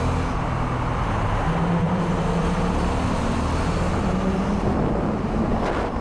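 Honda Hornet 750's parallel-twin engine running at speed, heard from the rider's position with heavy wind and road noise inside a road tunnel; the engine note rises about one and a half seconds in.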